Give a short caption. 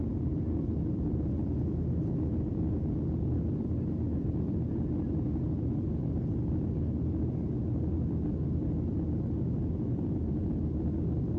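Steady, deep cabin noise inside a Boeing 737-700: the CFM56-7B turbofans and the airflow over the fuselage, heard as an unchanging low rush.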